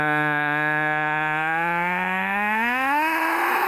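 A person's voice holding one long low note that gets louder, then slides up in pitch and breaks into a rough, strained yell near the end.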